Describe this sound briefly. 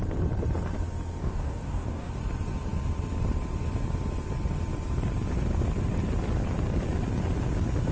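Wind rushing over the microphone of a moving open vehicle, over the steady drone of its engine with a faint whine.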